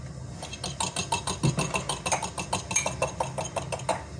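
Metal fork beating egg and oil in a ceramic mug, with rapid clinking against the mug several times a second. It starts just under a second in and stops shortly before the end.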